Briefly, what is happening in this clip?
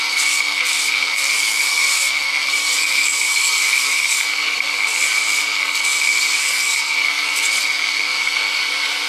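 Small handheld rotary grinding tool running steadily with a high whine, its bit grinding against a small workpiece, the repaired handbrake button being ground down smooth, with a continuous rasp.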